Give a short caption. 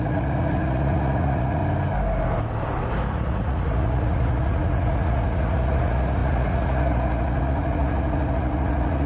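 Toyota Land Cruiser 79 Series' turbo-diesel V8 breathing through a twin 3-inch stainless mandrel-bent exhaust while driving.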